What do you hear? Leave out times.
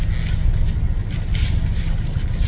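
Wind rumbling on the microphone.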